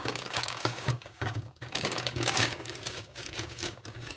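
MRE plastic and foil packaging crinkling and rustling as it is handled, in irregular bursts.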